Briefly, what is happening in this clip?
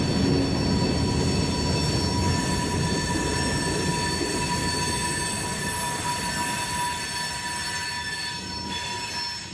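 Freight cars rolling past on a curve: a continuous low rumble of the wheels on the rails, with steady high-pitched wheel squeal from the flanges grinding against the curved rail.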